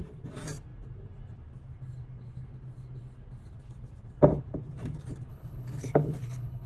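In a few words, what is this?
cordless drill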